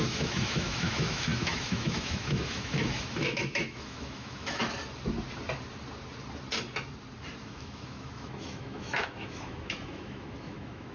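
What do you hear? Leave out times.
Stir-fry being tossed and worked in an iron wok.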